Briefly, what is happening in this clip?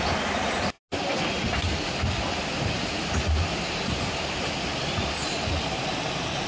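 Steady rush of water from a mountain stream running over rocks.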